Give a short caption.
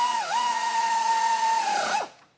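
Cordless electric ratchet tightening radiator mounting bolts.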